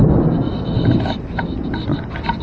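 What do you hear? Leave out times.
Thunder.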